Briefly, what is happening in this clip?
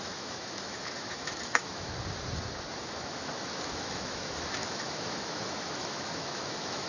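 A few light metallic clicks and scrapes.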